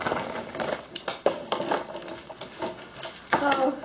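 Short indistinct bursts of talk, loudest near the end, over sharp little clicks and taps of felt-tip markers and paper on a wooden tabletop as the markers are put down.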